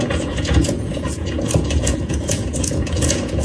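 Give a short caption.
Plastic twist-on wire nuts being unscrewed by hand from the fan's wires: a run of small, irregular clicks and scrapes, with a few sharper ticks.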